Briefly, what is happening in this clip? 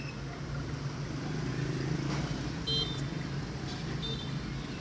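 Car driving at low speed, heard from inside the cabin: steady engine and road hum.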